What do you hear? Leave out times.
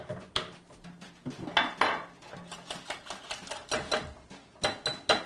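Metal whisk and utensils clinking against a glass mixing bowl of egg, water and vanilla: a run of sharp clinks, some in quick clusters.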